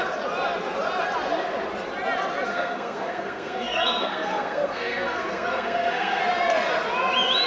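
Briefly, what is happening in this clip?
Indistinct chatter of many overlapping voices in a large sports hall, steady throughout.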